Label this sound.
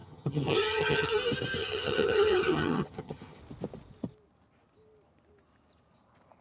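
horse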